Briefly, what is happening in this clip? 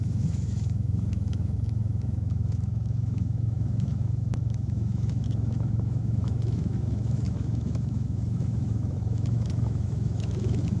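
Snowmobile engine running steadily as it tows a hay-loaded sleigh over snow.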